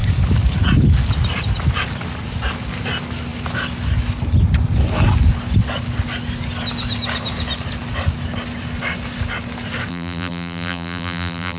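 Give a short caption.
French bulldog sniffing and breathing as it noses through grass.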